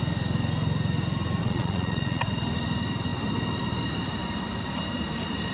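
Cicadas calling in a steady chorus of several unbroken high tones, over a low rumble, with a single sharp click about two seconds in.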